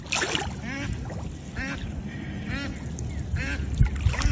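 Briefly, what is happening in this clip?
Dark domestic duck quacking in several short runs of calls while swimming on a pond, over a low rumble.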